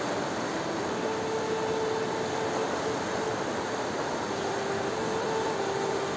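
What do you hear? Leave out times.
Steady rushing of a flooded river pouring across a road. A faint steady mid-pitched hum comes and goes over it.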